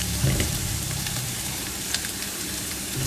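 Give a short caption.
Eggs frying and sizzling in oil in a nonstick wok, stirred and broken up with a silicone spatula, with soft scraping and light knocks as the egg sets.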